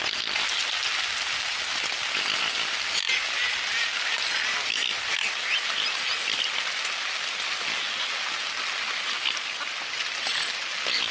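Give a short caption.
Steady hiss of rain falling on a lake surface, broken by scattered short, sharp sounds from the mute swans and mallards feeding at the water's edge.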